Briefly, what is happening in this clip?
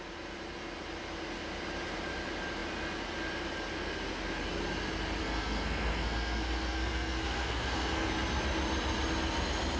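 V/Line N-class diesel-electric locomotive pulling its train away from the platform.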